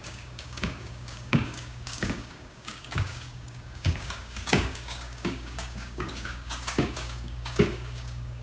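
Footsteps climbing wooden stairs, a thud about every three-quarters of a second, stopping a little past 7.5 seconds in at the top, over a low steady hum.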